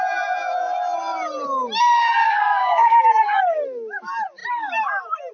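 A group of people shouting together in long drawn-out cries. Several voices hold one call for about two seconds, a second call slides downward in pitch, and a run of shorter rising-and-falling yells follows near the end.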